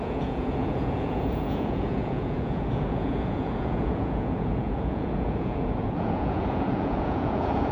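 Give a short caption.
Toronto Transit Commission T1 subway trains moving along a station platform: a loud, steady rumble of steel wheels on the track.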